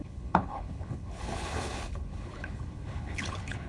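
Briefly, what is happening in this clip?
Epsom-salt water splashing and dripping in a rubber tub used as a hoof soak.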